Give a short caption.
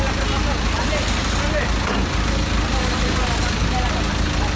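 Steady low hum of an idling vehicle engine.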